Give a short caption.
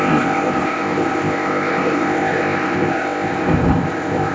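Speedboat engine running at a steady high speed with a constant whine, over the rush of water and spray from the hull cutting through the waves.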